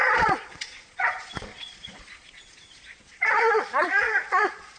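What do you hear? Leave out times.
Bluetick coonhounds barking treed at a raccoon up a tree.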